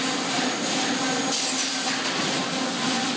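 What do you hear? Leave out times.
Sawmill headrig at work: the shotgun-fed carriage clanking and hissing as it runs a hardwood log through the circle headsaw, with many sharp knocks.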